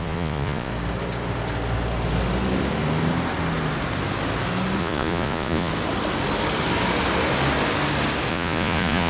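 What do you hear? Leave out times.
Cars pulling away and driving over a level crossing.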